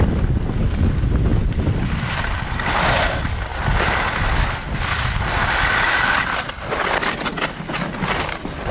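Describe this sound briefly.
Wind rushing over the microphone of a camera carried by a downhill skier, mixed with the hiss and scrape of skis on groomed snow; the rush rises and falls through the run.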